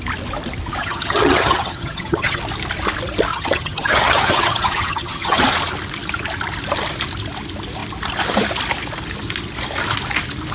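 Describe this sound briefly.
Water trickling and sloshing around a person wading through a shallow stream, with irregular splashes.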